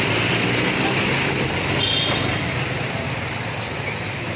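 Street traffic noise, with a vehicle engine running close by as a steady low rumble that slowly fades.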